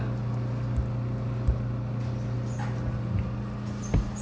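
A baking tray and oven door being handled: a few light knocks, then a sharper clunk about four seconds in, over a steady low hum.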